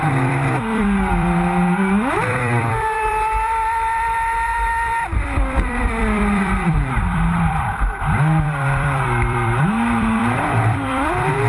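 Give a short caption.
Onboard sound of a ProBoat Voracity RC speedboat's brushless electric motor whining at speed over the hiss of spray, its pitch sliding down and back up as the throttle is eased and opened.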